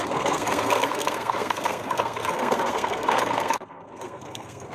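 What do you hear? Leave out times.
Plastic toy truck and trailers rolling over rough wet ground, a continuous rattling clatter from the plastic wheels and bodies.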